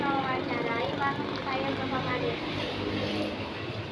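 People talking, with a steady low hum underneath.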